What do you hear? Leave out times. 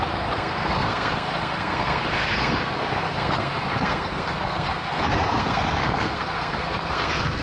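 Steady rushing wind and road noise on a handheld phone's microphone from a motorcycle riding at speed, swelling and buffeting irregularly.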